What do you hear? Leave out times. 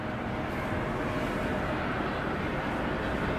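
A roughly 100-year-old TITAN traction freight elevator travelling, with a steady rumble and whirr from the car and its hoist machinery.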